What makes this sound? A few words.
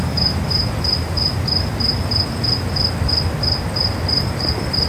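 cricket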